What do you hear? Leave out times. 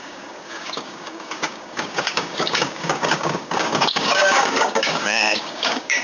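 A few sharp metal clicks and knocks as a part freed under a car is twisted by hand.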